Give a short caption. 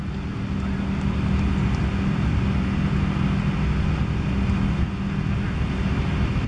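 Steady low mechanical hum, like an engine running, over a continuous rumble.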